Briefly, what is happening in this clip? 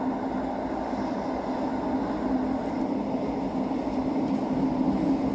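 A Bernina-line metre-gauge train, heard from the cab, rolling along with a steady rumble of wheels on rail and occasional sharp clicks.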